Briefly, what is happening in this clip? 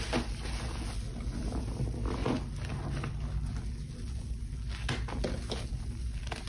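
Wet, frothy cleaning solution of Pine-Sol, Lestoil and Murphy Oil Soap in water, sloshing and splashing.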